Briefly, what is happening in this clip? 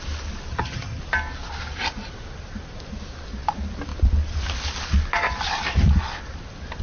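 Spatula scraping and knocking inside a steel bowl while cooked clam fry is scooped out onto a plate, in scattered short strokes with pauses between.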